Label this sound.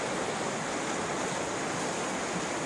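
rushing water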